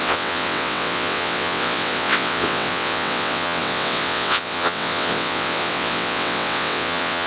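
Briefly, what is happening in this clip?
Hardwood campfire crackling, with scattered sharp pops.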